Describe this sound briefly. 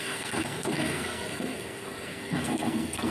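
Shredded potato frying in hot oil in a steel pan, sizzling steadily, with a few sharp clinks of a metal skimmer stirring the strands against the pan.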